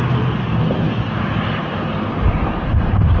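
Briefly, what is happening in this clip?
Road traffic on the bridge overhead.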